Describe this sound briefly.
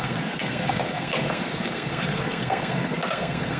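Thick chili and tomato sauce sizzling in a pan while a wooden spatula stirs it, with scattered clicks and pops.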